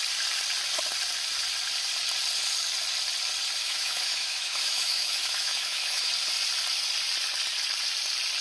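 Fish frying in hot oil in a pan, a steady sizzle with a few faint clicks.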